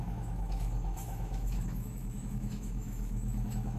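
Steady low hum and rumble of background noise, with a few faint clicks.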